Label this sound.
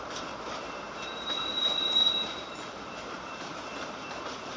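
freight train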